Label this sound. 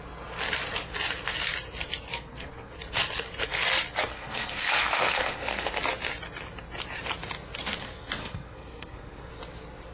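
card pack wrapper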